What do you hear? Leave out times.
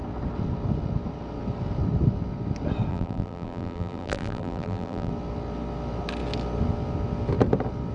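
Gusting wind buffeting the microphone over a steady mechanical hum of rooftop HVAC equipment.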